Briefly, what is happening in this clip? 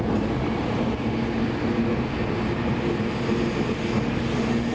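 Passenger train running at speed, heard from inside the carriage: a steady rumble of the wheels on the track with faint humming tones running underneath.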